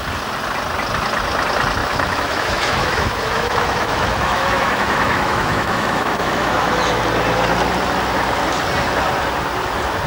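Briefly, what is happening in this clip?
Vintage half-cab coach's diesel engine driving slowly past across grass, its engine note rising and falling with the revs.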